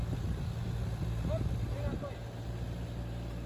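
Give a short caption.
Steady low hum of bees foraging in the blossoms of a flowering tree.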